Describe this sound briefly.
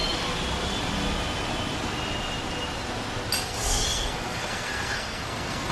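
Steady low background rumble.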